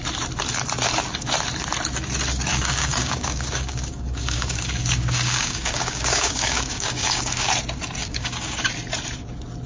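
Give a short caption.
Aluminium foil being crumpled and pulled apart by hand to unwrap a toy car, crinkling irregularly throughout.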